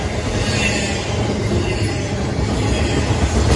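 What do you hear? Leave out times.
Intermodal freight cars carrying highway trailers rolling past: a steady rumble of steel wheels on rail.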